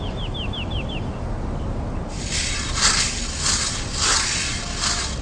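A rake scraping across dry, dusty ground in about five strokes, beginning a couple of seconds in. At the start, a bird gives a quick run of high, falling chirps.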